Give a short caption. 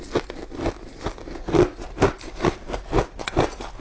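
Crushed ice being bitten and chewed in big mouthfuls.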